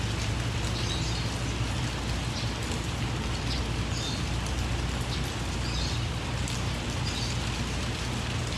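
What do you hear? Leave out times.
Steady rain falling.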